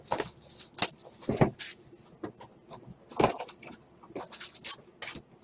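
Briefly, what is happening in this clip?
A cardboard trading-card box being handled and opened by hand: irregular scrapes, taps and rustles of cardboard and packaging, with a few louder knocks spread through.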